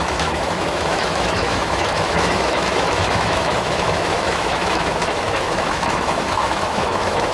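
OO gauge model train running on the layout: eight Tri-ang Mark 1 coaches hauled by an A2/2 locomotive roll past with a steady rumble of wheels on the track, with a few faint clicks.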